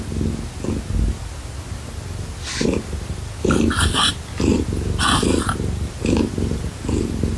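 Long-haired tabby cat purring close to the microphone, a low pulsing purr at about two pulses a second. A few brief scratchy noises come in between about two and a half and five and a half seconds in.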